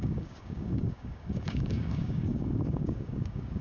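Wind buffeting the microphone with a loud low rumble, and about one and a half seconds in, one sharp smack of a foot kicking an American football.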